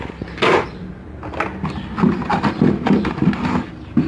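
Handling noise from carded toy cars in a cardboard case: plastic blister packs and card crackling and knocking as they are picked through. One sharp crackle about half a second in, then a run of soft knocks and rustles.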